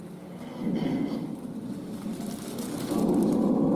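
Audience applauding in a reverberant church, mixed with crowd murmur. It swells about a second in and grows loudest near the end.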